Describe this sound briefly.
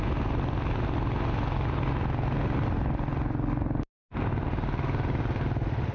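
Royal Enfield motorcycle running at road speed, heard from the bike with steady wind rush on the microphone.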